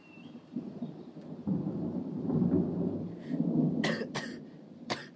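Thunder rolling: a low rumble builds about half a second in, swells through the middle and dies away, with three sharp clicks near the end.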